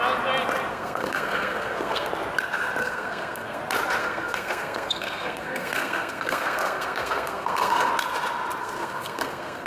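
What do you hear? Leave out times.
Pickleball paddles hitting a plastic pickleball.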